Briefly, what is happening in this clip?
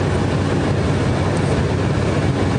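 Steady cabin noise of a jet airliner in flight: the engines and rushing air heard from inside the cabin.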